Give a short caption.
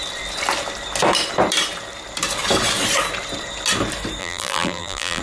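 A metal spoon stirring chicken curry in a pot.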